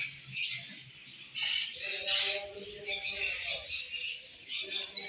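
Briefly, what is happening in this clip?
Many caged birds chirping and squawking together in a dense, high-pitched chatter.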